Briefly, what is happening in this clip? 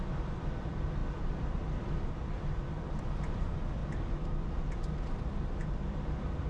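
Scania S450 truck's 13-litre inline-six diesel and tyres running steadily at road speed, a constant low drone.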